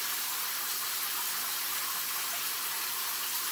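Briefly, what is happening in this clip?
Running water, a steady even hiss with a faint low hum beneath it.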